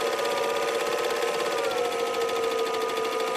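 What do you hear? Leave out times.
Singer 500A sewing machine stitching at speed: a motor whine over rapid needle strokes.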